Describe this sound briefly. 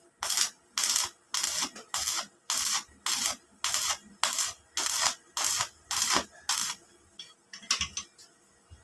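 Stick arc welding on a sheet-steel stove frame.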